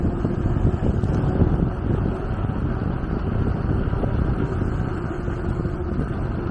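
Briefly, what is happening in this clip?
Wind buffeting the microphone of a handlebar-mounted camera on a bicycle riding uphill: a loud, steady low rumble.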